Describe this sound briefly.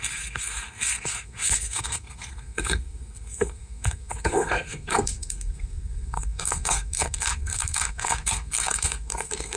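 Yu-Gi-Oh! booster pack foil wrappers being torn open and the packs and cards handled. It comes as short tearing and crinkling rustles and crisp clicks, in clusters with brief pauses.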